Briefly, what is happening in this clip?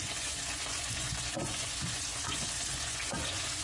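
Diced onion and garlic sizzling in oil in a frying pan, a steady hiss, while a wooden spatula stirs them, with scattered clicks and scrapes of the spatula against the pan.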